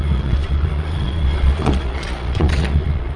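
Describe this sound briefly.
Rear passenger door of a Mercedes GLS350d being unlatched and opened.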